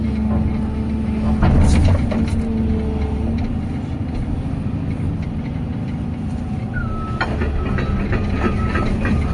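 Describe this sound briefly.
Diesel engine of heavy earthmoving machinery running under load, heard from inside the mesh-guarded cab, its steady drone shifting a little in pitch as it works.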